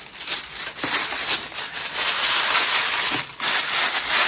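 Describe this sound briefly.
Hands handling a plastic basket packed with plastic shopping bags: continuous crinkling and rustling with many small clicks, easing off briefly a few times.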